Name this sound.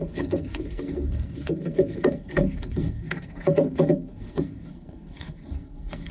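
handling noise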